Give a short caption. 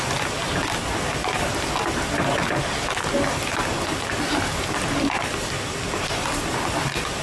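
Silicone spatula stirring and scraping thickening lemon custard cream in a stainless steel saucepan.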